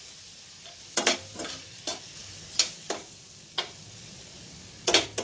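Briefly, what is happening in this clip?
Minced beef sizzling steadily in a stainless steel pan.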